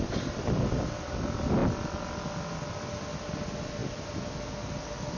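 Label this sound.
road traffic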